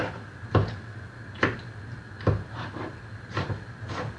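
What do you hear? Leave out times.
Kitchen knife chopping tomatoes on a wooden cutting board.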